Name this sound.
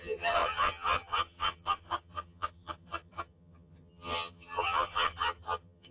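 laughter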